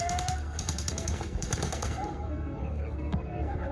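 Airsoft rifles firing in three rapid full-auto bursts of sharp clicking shots in the first two seconds, followed by a lull with faint voices.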